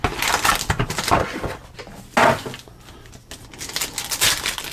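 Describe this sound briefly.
Plastic wrapping on a Panini Chronicles football card box and its packs crinkling and tearing as they are unwrapped and handled by hand. The crinkling is irregular.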